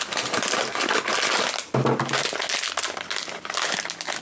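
Small cardboard blind box being opened and the silver foil bag inside pulled out and crinkled in the hands: a dense crackling, with a sudden louder crackle about two seconds in.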